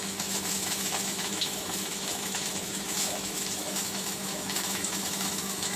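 Steady faint hiss with a low hum and a few faint ticks: background room tone.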